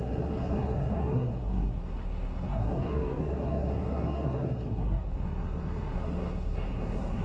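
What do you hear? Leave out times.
Farm vehicle engine running steadily as the vehicle is driven.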